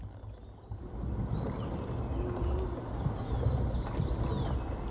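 A songbird singing a quick run of short, high, falling notes about three seconds in, over a steady low rumble.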